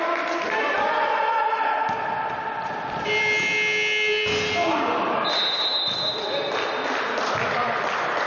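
Players calling out on a basketball court, with the ball bouncing. About three seconds in, the scoreboard buzzer sounds for just over a second, ending the period with the clock at zero. A high, steady referee's whistle follows about a second later.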